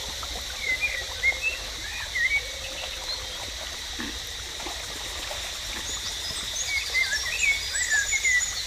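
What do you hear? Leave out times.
Forest ambience: insects droning steadily on several high tones.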